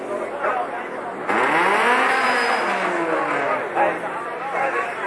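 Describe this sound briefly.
Car engine revving among a crowd.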